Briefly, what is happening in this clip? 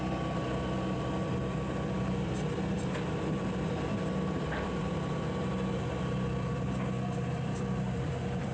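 Diesel engine of a Kubota 105X tracked rice combine harvester, fitted with a Hyundai turbocharger, running steadily under light load as the machine crawls onto a ferry barge.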